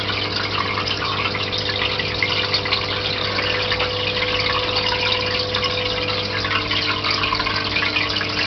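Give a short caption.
Aquarium pump running: a steady trickling and bubbling of water over a constant low hum.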